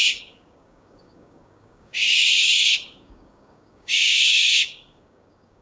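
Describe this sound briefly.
Australian masked owl calling.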